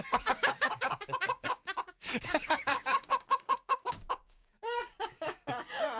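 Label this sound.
chicken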